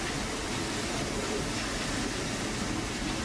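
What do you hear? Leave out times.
Hurricane-force wind blowing steadily with driving rain, buffeting the microphone.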